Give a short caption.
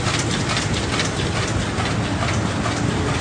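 Square-bottom paper bag machine running at production speed: a dense, rapid clatter of many small mechanical clicks over a steady hiss.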